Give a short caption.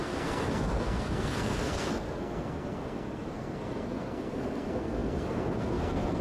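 Sea waves washing and foaming against the boulders of a rock jetty, with wind rumbling on the microphone.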